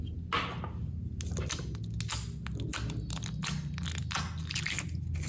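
Slime being worked by hand, giving a run of sharp pops and crackles, roughly one every half second to second.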